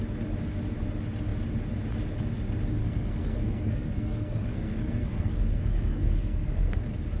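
Boeing 767-300ER taxiing, heard inside the cabin: a steady engine hum at taxi power over a low rumble from the aircraft rolling on the taxiway. The rumble swells slightly about five and a half seconds in.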